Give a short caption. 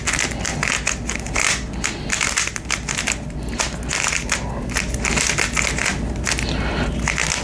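Moyu YS3 M ball-core 3x3 speed cube being turned fast during a solve: quick runs of plastic clicking and clacking as the layers snap round, in bursts with short pauses between them. The cube is lubed with Vortex on the core and Controlius and Martian on the pieces, and is still breaking in.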